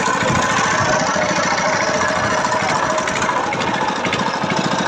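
Boat's Petter diesel engine running steadily with a fast knocking beat.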